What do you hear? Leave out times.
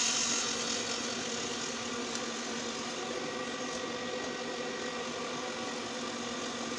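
Pillar drill motor running steadily while its bit cuts into a flat steel bar.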